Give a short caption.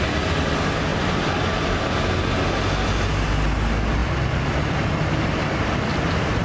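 Road traffic: cars and an ambulance driving past close by, their engines running.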